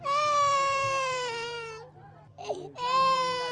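A baby crying: two long wails of about two seconds each, sliding slightly down in pitch, with a short gasping breath between them.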